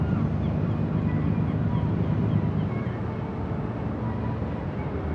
Porto, Vila Nova de Gaia - over Douro river
recorded on a hill. many sounds carried over water from the other riverbank. fans of a visiting soccer team singing and cheering in a restaurant a few hundred meters away. boats cruising the river. sightseeing helicopter buzzing over city.